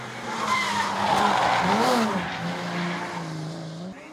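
BMW E30 rally car's engine at full effort on a hillclimb, with a quick rise and fall in pitch about two seconds in, and tyres skidding as the car slides through a corner. The sound drops away suddenly near the end.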